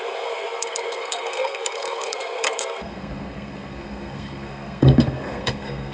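A ceramic plate set down on a desk with one loud knock about four and a half seconds in, followed by a couple of lighter clinks of a spoon and fork against it. Earlier there are faint scattered clinks of cutlery on a plate.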